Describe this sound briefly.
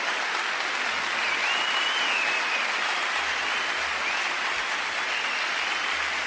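Audience applauding.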